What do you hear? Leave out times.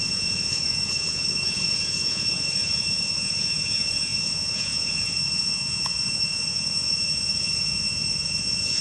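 Insect chorus: a steady, unbroken high-pitched drone on two pitches over a low background rumble.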